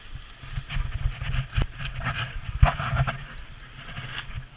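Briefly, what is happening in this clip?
Wind buffeting the microphone while a paraglider wing (UP Ascent 2) is pulled up off the grass in a stiff breeze.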